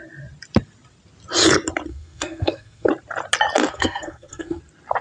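Close-miked mukbang eating sounds: a sharp click just under a second in, then a loud wet slurp and a run of squishy chewing and small mouth clicks as soft food from a bowl of bakso aci soup with noodles is eaten.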